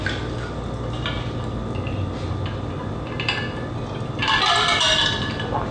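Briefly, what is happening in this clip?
A person eating: quiet mouth sounds and scattered faint clicks over a steady low room hum.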